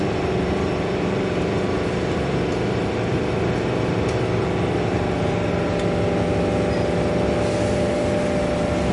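Hydraulic power unit of a double-action scrap baling press running, a steady motor-and-pump drone with a constant hum.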